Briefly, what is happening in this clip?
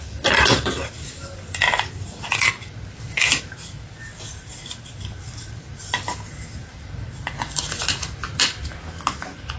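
Scattered light clicks and taps of a plastic electric-blanket controller housing and its circuit board being handled, opened and set down on a workbench.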